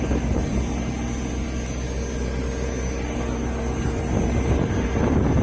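Rooftop air-cooled chiller plant running: a steady mechanical drone of its condenser fans and compressors with a constant low hum.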